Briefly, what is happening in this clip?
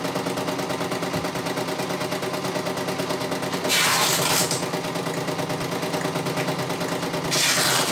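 CNY E900 computerized embroidery machine starting up and stitching a design, its needle making a fast, even clatter.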